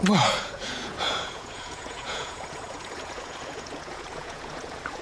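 A short breathy groan from a man, then only a faint steady hiss of background ambience.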